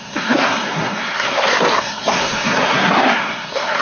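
Small waves lapping and washing softly onto a sandy beach, swelling and fading every second or so, with a few faint crackles.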